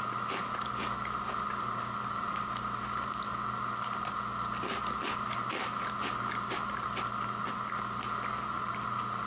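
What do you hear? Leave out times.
A thin crispy chocolate sandwich cookie (Oreo Thins) being bitten and chewed: crisp crunching that comes in clusters with pauses between, over a steady background hiss.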